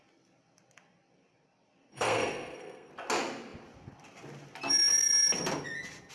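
Elevator doors on an old Zremb traction lift banging shut twice, about a second apart, each bang ringing on briefly. Near the end comes a loud steady ringing tone lasting about a second, ended by a sharp knock.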